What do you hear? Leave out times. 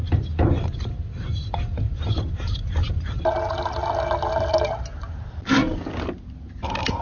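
Clicks and metal knocks of a Century-Primus propane camp stove being opened and a gas cylinder being handled and fitted.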